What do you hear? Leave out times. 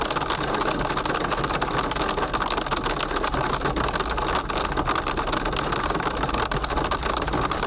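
Small, marble-sized hail and heavy rain pelting the car's roof and windscreen as a dense, steady patter of countless small hits, heard from inside the moving car over its road noise.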